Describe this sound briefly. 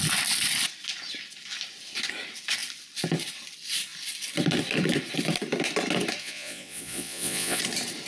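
Irregular rustling and scuffing of straw being handled and spread on a barn floor, with scattered knocks and clicks.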